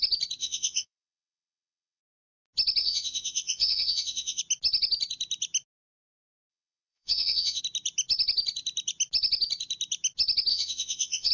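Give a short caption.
Whistling duck (belibis) calling.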